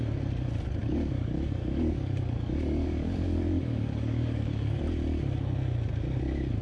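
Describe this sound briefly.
Husqvarna 501 enduro motorcycle's single-cylinder four-stroke engine running under load, its note rising and falling over and over as the throttle is opened and eased off.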